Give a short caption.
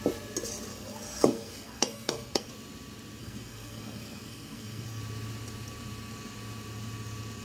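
Steel spatula stirring thick spice paste in a metal kadai, scraping and knocking against the pan.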